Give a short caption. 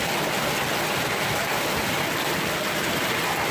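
Heavy rain mixed with hail pelting down on the pavement and vehicles in a severe storm, a loud, dense, steady hiss.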